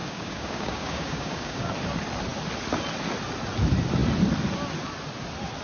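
Heavy rain pouring down in a steady downpour, with a deep rumble swelling briefly about three and a half seconds in.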